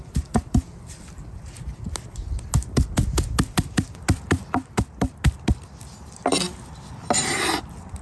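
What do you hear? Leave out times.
Large kitchen knife chopping raw pork into mince on a wooden cutting board.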